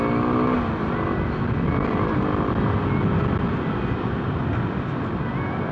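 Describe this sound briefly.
Car engine revving up under acceleration.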